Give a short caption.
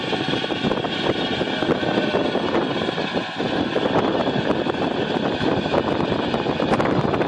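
Engine running steadily with a steady whine over a loud rushing noise.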